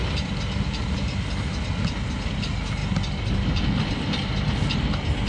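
Fendt tractor pulling a McHale round baler through hay, the engine running steadily under load, with irregular clicks and knocks from the baler's working parts.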